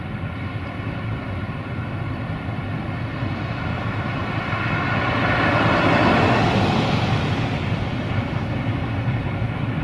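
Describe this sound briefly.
Electroputere 060-DA (LDE2100) diesel-electric locomotive's Sulzer engine running steadily under load as its freight train approaches, growing slowly louder.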